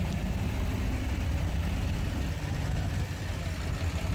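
An engine running steadily at idle.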